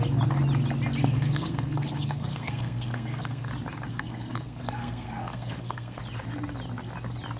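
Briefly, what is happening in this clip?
A caged flock of young chickens and ducklings peeping and cheeping in many short, high calls.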